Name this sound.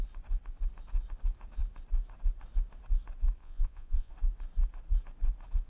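footsteps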